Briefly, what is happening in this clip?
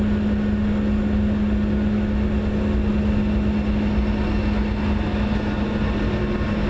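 CSX GE ES44AH diesel-electric locomotives (V12 engines) running as they pull a coal train slowly past.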